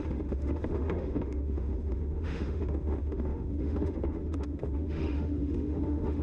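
Wind buffeting the microphone over the rumble and rattle of a bicycle rolling fast over a dirt trail, with scattered sharp clicks and knocks from the bike.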